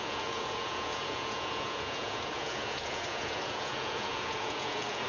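Steady roar of a homemade forced-air furnace: a blower pushing air through a steel pipe into the fire around the crucible, with a few faint crackles as the fire throws sparks.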